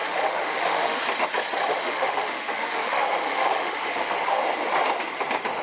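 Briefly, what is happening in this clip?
Diesel-electric locomotive hauling passenger coaches drawing closer, its engine drone growing louder.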